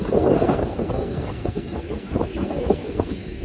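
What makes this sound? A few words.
jet airliner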